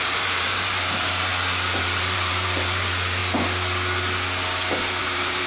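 Built-in blower fan of an inflatable Halloween decoration running steadily with a low hum, keeping the figure inflated. A few faint knocks, the clearest about three and a half seconds in.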